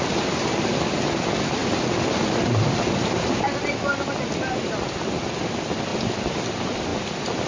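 Steady rain falling, an even hiss, with a soft low thump a little over two and a half seconds in.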